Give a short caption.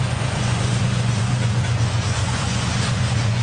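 Heavy diesel locomotive engine working hard as it hauls a freight train away, a steady low drone over the noise of the wagons rolling on the rails.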